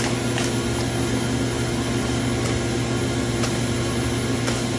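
Steady low mechanical hum of commercial kitchen machinery, with a few soft slaps as hand-tossed pizza dough is flipped and slapped between the hands.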